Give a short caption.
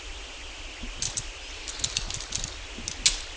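Computer keyboard being typed on: irregular, quick key clicks in short runs with pauses, as a long command is entered.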